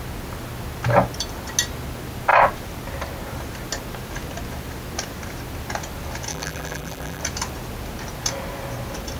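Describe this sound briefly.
Small parts of a Traxxas Revo 3.3 shock being handled by hand at a workbench: scattered light clicks and taps.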